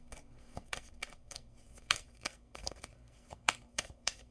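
Tarot deck being shuffled by hand: an irregular run of sharp card flicks and slaps, the loudest about two seconds in and again near four seconds.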